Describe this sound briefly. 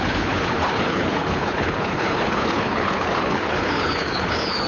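A long string of firecrackers going off in a dense, continuous crackle.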